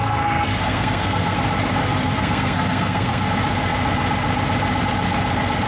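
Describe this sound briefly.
Self-loading concrete mixer's diesel engine running steadily, with a steady whine on top of the engine's rapid even beat.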